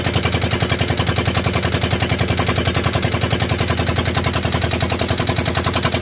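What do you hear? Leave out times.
Outrigger banca boat's engine running steadily under way, a loud, fast, even rattle of exhaust pops.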